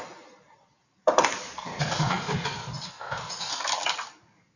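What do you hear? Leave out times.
Handling noise: a sharp knock.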